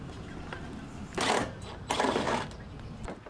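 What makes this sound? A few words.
car fender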